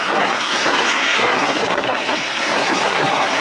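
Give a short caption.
Boeing 737-800's CFM56-7B jet engines running at low taxi power as the airliner rolls slowly past close by, a steady rush of jet noise with a faint high whine.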